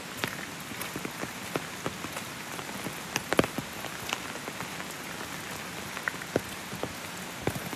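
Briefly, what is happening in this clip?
Steady rain.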